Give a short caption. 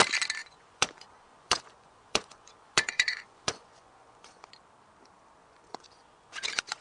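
Boots stomping and grinding the broken plastic pieces of a model Ferrari toy car on asphalt: sharp cracks and snaps, with stretches of crunching and clinking shards, in irregular bursts with short pauses between.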